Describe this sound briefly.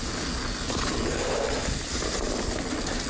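Radon Slide Trail 10.0 mountain bike descending a leaf-covered dirt trail: tyres rolling and crackling over dirt and dry leaves, with irregular knocks and rattles as the bike hits bumps.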